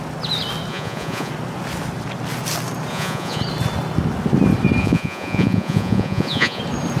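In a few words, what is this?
footsteps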